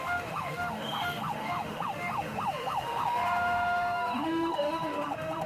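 Several siren noisemakers wailing at once: fast rising-and-falling sweeps, about four a second, overlapping, with steady held tones cutting in and out on top.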